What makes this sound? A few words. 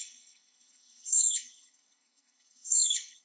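flying squirrel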